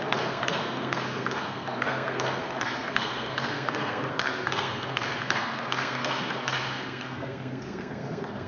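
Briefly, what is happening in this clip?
Table tennis rallies: a celluloid ball clicking back and forth between paddles and the table in quick, regular runs, with a couple of long rallies and short breaks between points.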